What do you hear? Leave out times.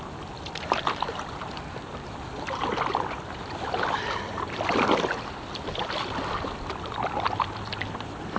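Stand-up paddleboard paddle strokes: the blade dipping and splashing in the river water, with water trickling and lapping along the board between strokes.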